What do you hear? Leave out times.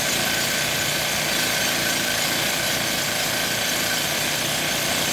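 Toku TS 55 air-powered rock drill in a Morath AK12 drill frame running steadily, hammering its bit down into rock without a break.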